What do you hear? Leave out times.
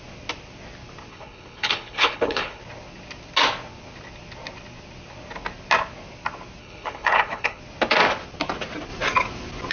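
Irregular metallic clicks, taps and short scrapes of a screwdriver and small tools against the ignition parts and small metal fittings of an antique engine.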